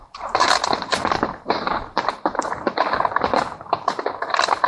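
Crinkling and rustling of a Pad Thai meal's packaging as it is opened and handled, a dense run of small irregular crackles that starts about half a second in.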